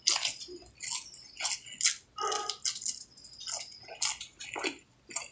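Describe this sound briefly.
Close-up wet chewing and lip-smacking of a person eating steamed rice by hand, with many short, irregular mouth clicks.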